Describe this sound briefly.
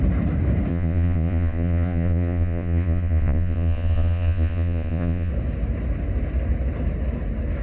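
Cement tank wagons rolling past, a steady heavy rumble of wheels on the rails with scattered clicks and clatter.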